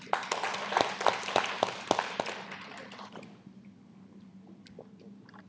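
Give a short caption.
Clip-on lapel microphone rustling and knocking as it is handled.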